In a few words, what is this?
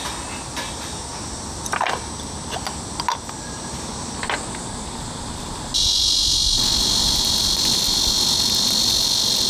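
cricket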